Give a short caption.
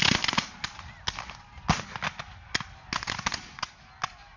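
Reenactors' black-powder muskets firing blanks: scattered, irregular shots.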